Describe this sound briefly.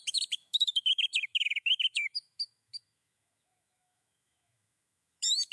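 Orange-headed thrush singing in five bursts of quick, high, falling notes, with short pauses between them.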